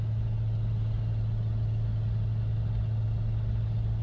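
1988 Jeep Cherokee XJ engine and exhaust droning loudly and steadily from inside the cabin while driving at a constant speed. The exhaust manifolds are cracked and the pipe is only taped.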